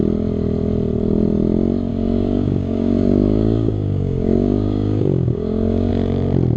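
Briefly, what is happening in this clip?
Kawasaki KLX D-Tracker supermoto's single-cylinder four-stroke engine.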